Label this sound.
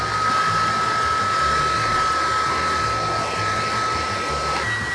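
hair dryer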